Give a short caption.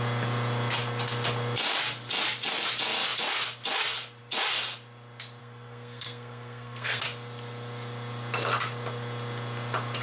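Milling machine running with a steady low hum while a steel part is clamped in the machine vise.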